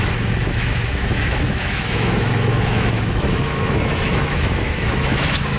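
Tyre ploughing through a muddy puddle, water spraying and splashing over the camera, with steady wind rush on the microphone and a low hum underneath.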